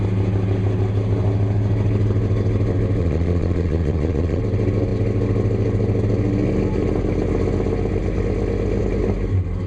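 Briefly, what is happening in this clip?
1969 Dodge Coronet Super Bee's V8 idling with a steady exhaust rumble.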